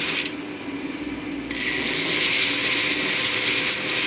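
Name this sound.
power hammer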